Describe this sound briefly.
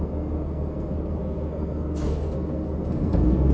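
A New Flyer D40LFR transit bus's Cummins ISL diesel engine, heard from inside the passenger cabin, idling with a steady hum.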